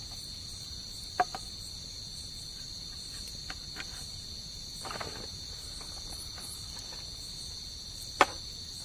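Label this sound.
cricket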